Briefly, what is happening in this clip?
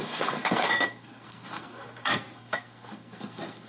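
Glass bottles clinking and knocking against each other as they are packed into a backpack, in a run of separate clinks and clatters, a few of them ringing briefly.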